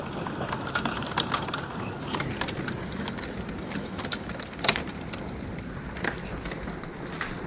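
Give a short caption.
Hailstorm.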